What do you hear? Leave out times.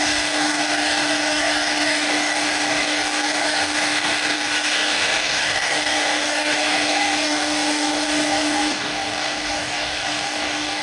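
3.5 kW CNC router spindle running free at 18,000 RPM: a steady whir with one held tone over a hiss.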